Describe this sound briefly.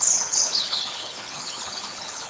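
Birdsong.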